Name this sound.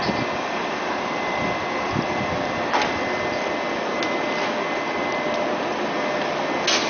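electric locomotive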